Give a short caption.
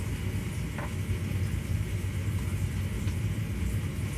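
Steady low rumble of background room noise, unchanged throughout.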